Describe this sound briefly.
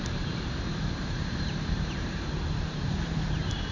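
Steady outdoor background noise with a low rumble, with a few faint, short, high chirps scattered through it.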